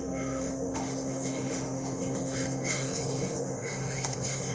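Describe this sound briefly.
A metal spoon stirring thick cooked moong dal in a pressure cooker, with scattered light scrapes and clinks against the pot. A steady low hum runs underneath.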